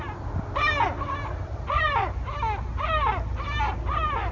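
A bird calling over and over: about seven pitched calls in quick succession, each rising and falling in pitch.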